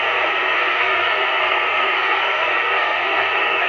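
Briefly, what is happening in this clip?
Loud, steady FM receiver hiss from a Yupiteru multi-band scanner tuned to the ISS downlink on 145.800 MHz: the open-squelch noise heard when the station stops transmitting between answers.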